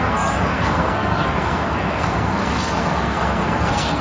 Prospect Park - Early Morning at Prospct Park